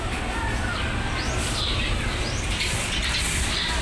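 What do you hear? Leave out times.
Small birds chirping in short, scattered calls over a steady low hum.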